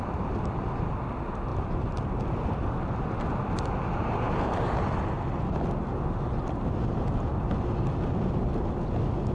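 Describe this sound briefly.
Steady wind and road noise on the microphone of a vehicle riding at about 15 to 20 mph in wind and rain.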